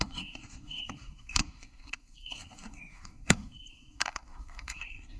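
Plastic push-type trim clips being pried out of an upper trim panel with a metal trim-removal tool: a string of sharp clicks and snaps, the two loudest about two seconds apart. Short high squeaks recur every half second or so.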